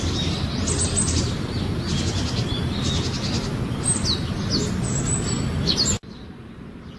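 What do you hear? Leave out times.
Wild birds chirping and calling: many short, high chirps, some overlapping, over a steady background hiss.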